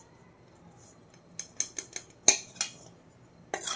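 Metal pan clinking and scraping against a stainless steel plate as powdered sugar is tipped and tapped out of it. The taps start about one and a half seconds in, come as a scattering of sharp clicks, and are loudest about halfway through.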